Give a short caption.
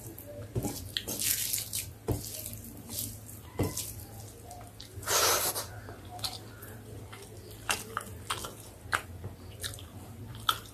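Close eating sounds of a man eating rice and curry by hand: wet chewing and lip-smacking with many small clicks, and fingers squishing rice into gravy on a steel plate.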